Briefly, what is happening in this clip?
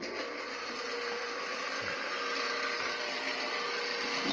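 A few knocks and clatters.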